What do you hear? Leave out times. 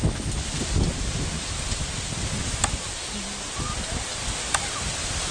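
Wind buffeting the camera microphone in uneven gusts.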